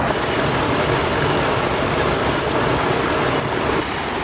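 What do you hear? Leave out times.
Stream water rushing and splashing as it cascades over boulders in small falls: a steady, full rush whose tone shifts abruptly a few times.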